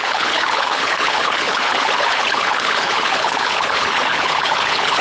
Aik Beck, Penrith, UK - Aik Beck water fall